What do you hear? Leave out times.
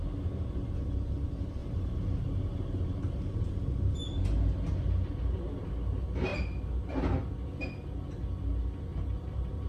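1949 Crown Supercoach bus's International Red Diamond 501 inline-six engine running at idle, a steady low rumble heard from inside the bus.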